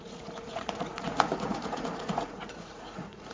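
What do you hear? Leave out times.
Wire whisk beating a thick flour-and-egg batter in a glass bowl: a rapid, steady clatter of the wires stirring through the batter and against the glass, worked hard to break up the lumps.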